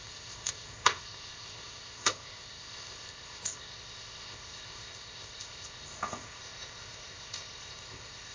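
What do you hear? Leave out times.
LPG gas torch flame hissing steadily while aluminium filler rod is melted onto a cast aluminium part.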